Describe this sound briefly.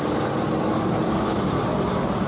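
Large diesel bus and truck engines running as they pass close by on the road.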